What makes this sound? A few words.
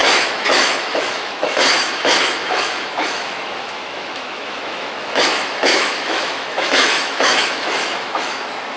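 freight train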